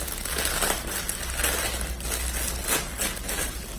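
Thin clear plastic bag crinkling and rustling as a plastic sponge holder is pulled out of it, the rustling easing off about three and a half seconds in.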